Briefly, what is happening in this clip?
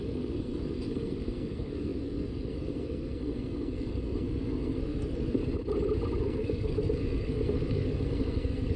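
Suzuki Burgman Street EX scooter's 125 cc single-cylinder engine running as it rides, mixed with road and wind noise.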